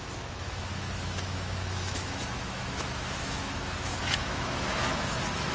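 Steady low motor drone with a few light knocks and rustles.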